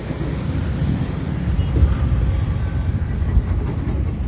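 Heavy diesel construction machinery running with a steady low rumble. Two sharp knocks come through, about two seconds in and again about a second and a half later.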